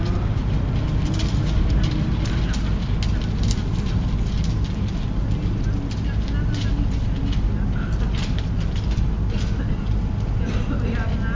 tree with strips, Grožnjan, Croatia - winter
winter sonic ambience in small istrian town, tree with tiny strips all-over tree crown, trunks sawing as typical identifier of the season